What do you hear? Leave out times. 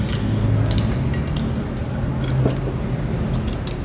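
French fries being picked off a plate and eaten: scattered soft clicks, taps and mouth noises over a steady low hum.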